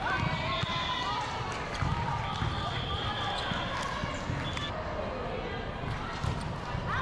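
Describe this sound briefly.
Indoor volleyball play in a large echoing hall: the ball being struck and bouncing, amid continuous overlapping voices of players and onlookers. A few short, high steady tones sound now and then.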